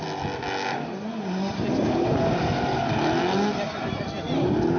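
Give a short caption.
Two drift cars, one a Nissan 200SX, sliding in tandem with engines revving hard and falling back again and again, with tyre squeal and skidding.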